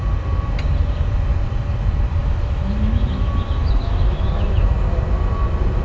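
Steady low wind rumble on the microphone, with the thin whir of a 3-inch FPV micro drone's motors and propellers cruising at low throttle on a 3S battery.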